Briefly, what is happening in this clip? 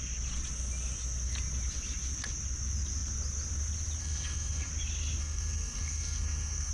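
Steady high-pitched chorus of insects such as crickets, unbroken throughout, over a low rumble.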